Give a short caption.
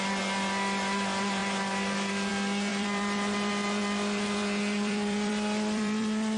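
Fiat 128 race car's 1100 cc four-cylinder engine, heard from inside the cockpit, running hard at high revs.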